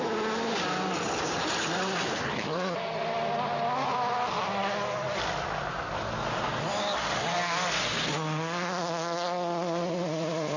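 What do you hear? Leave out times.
Rally car engines driven hard on a gravel stage, pitch climbing and dropping as the cars shift gear and lift off.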